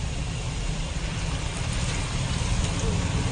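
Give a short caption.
Spiral-cut potatoes on skewers deep-frying in a tray of hot oil: a steady sizzle over a low rumble.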